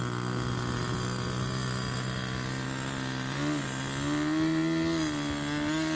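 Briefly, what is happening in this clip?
Irvine 40 Mk III two-stroke glow engine running with its propeller.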